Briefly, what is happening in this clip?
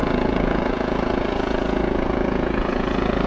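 Police helicopter hovering, its rotor and engine making a steady, loud drone.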